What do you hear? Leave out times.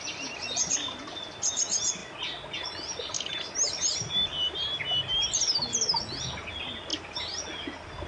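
Many birds chirping and trilling at once, calls overlapping without a break, over a steady murmur of river water.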